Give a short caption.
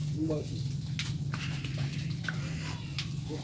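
Footsteps along a dirt path through a banana grove, with scattered sharp snaps and clicks of twigs and dry leaves.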